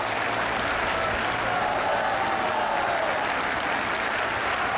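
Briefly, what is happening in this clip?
A large crowd applauding steadily, with many voices calling out over the clapping.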